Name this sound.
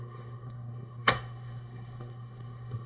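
click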